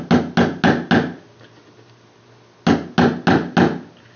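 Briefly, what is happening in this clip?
A small hammer tapping out the larger bottom pin of a Glock 23 frame: a quick run of about six sharp taps, a pause.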